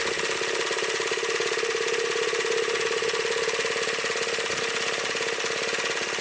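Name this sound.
mower engine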